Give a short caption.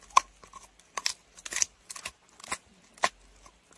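A dog chewing and crunching on a dried pig ear.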